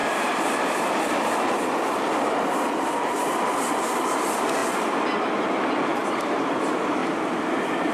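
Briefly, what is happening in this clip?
Tram running through the underground station: a loud, steady running noise that holds evenly throughout.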